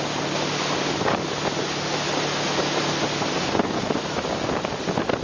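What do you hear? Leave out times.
Tow boat's engine running steadily under way, with water rushing in its wake and wind buffeting the microphone.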